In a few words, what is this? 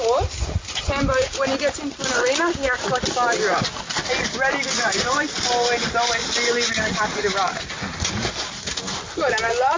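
horse hooves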